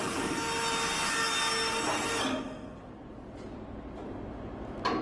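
Steady mechanical noise with a hum from the ship's machinery, dropping quieter about two seconds in, then a sharp knock near the end as the crew handle the wooden pilot ladder.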